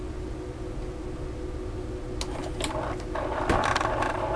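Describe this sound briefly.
Nakamichi BX-300 cassette deck's mechanism being worked: a sharp clunk with a brief clatter as the cassette is loaded.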